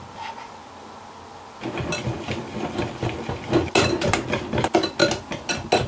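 A wire whisk beating chocolate batter in a glass bowl, its wires clicking and tapping rapidly against the glass. It is faint at first and the brisk whisking starts about one and a half seconds in.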